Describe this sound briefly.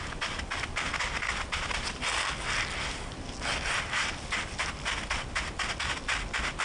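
Coarse breadcrumbs crunching and rustling as gloved hands press them onto an egg-dipped pork cutlet for tonkatsu. The crisp crackles come in quick runs.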